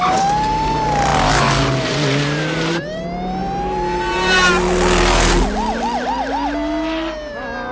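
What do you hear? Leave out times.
Film soundtrack of a motorcycle chase.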